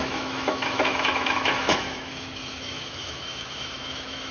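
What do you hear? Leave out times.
Coffed SR5 5 kg drum coffee roaster running, with a steady hum from its motor and fan under an even rushing noise.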